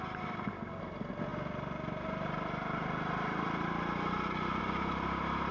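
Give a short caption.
Go-kart engine running under the driver, its pitch rising and falling as the throttle is worked through the corners. A single sharp knock.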